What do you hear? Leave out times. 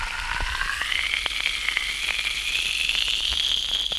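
Effervescent medicine tablet fizzing as it dissolves in water: a dense, continuous crackle of tiny bursting bubbles.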